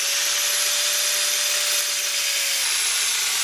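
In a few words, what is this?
angle grinder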